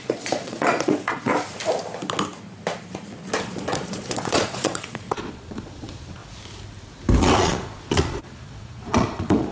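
Knife blade slitting the seal along the lid of a cardboard binocular box, heard as a run of small scrapes and ticks. This is followed by a louder rustle about seven seconds in, as the box lid is lifted open.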